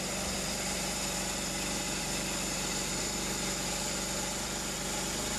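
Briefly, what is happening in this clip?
Sea-Doo RX DI's two-stroke twin-cylinder engine idling steadily on land, running on a garden-hose flush.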